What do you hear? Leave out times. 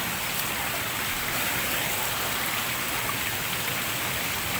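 Steady rain falling, an even hiss with no break or change.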